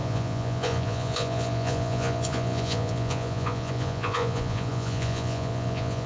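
A few light clicks and taps as hands handle and turn over a single-burner propane stove with a thin sheet-metal body, over a steady low hum.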